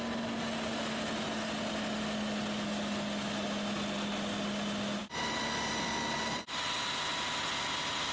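Fire truck's engine running steadily with a constant hum, in three short clips cut together; the sound cuts off abruptly near the end.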